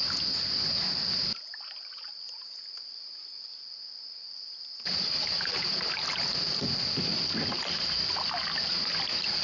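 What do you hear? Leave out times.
A small boat being paddled on a bayou: paddle dips and drips with scattered light knocks, over a steady high-pitched insect drone.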